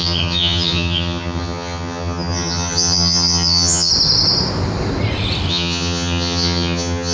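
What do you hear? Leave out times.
Small songbirds singing in the tree canopy.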